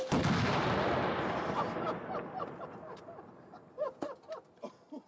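Tannerite exploding target detonating: one sudden, very loud blast a moment in, its rumble and echo dying away over about three seconds.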